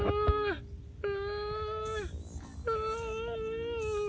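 A man's voice holding three long notes in a row, each about a second long with a slight waver in pitch, with short breaths between them.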